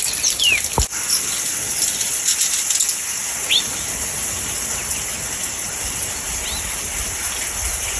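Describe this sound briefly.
Garden songbirds giving a few short, high chirps, scattered and faint over a quiet outdoor hiss.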